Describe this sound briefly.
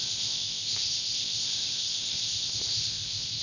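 Steady, high-pitched insect chorus that hisses on without a break.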